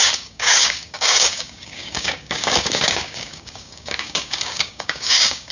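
A freshly sharpened plane iron slicing through a sheet of paper in a series of short, dry cutting strokes, with a few quieter ticks in between. The strokes come faster near the end. The edge cuts the paper cleanly, passing the paper test for sharpness.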